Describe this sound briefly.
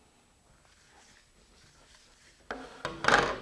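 Damp paper towel rubbing over a fiberglass rocket airframe and its fins to wipe off sanding dust. Scattered soft knocks come as the tube is moved about on the table.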